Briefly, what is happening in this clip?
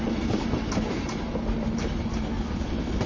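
Passenger night-train coaches rolling past, a steady rail rumble with wheels clicking over the rail joints.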